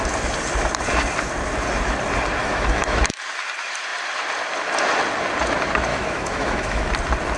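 Wind rumbling on the microphone and tyres rolling over a wet gravel track while a bike is pulled along at speed, with scattered small clicks. About three seconds in, the low rumble cuts out suddenly and builds back up over the next couple of seconds.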